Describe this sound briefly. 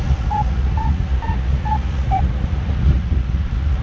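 Airflow rushing steadily over the microphone in paraglider flight, with a flight variometer's short beeps that step up and down in pitch in runs, the sign of weak, patchy lift.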